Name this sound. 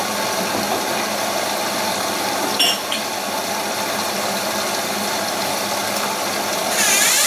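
washing machine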